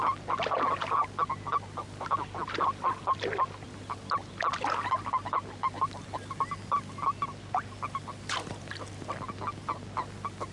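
Common toads calling in a mating cluster: many short croaks overlapping in an irregular chatter. A faint low hum runs underneath.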